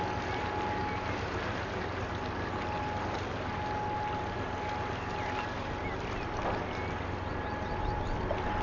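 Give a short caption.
Oil/chemical tanker passing.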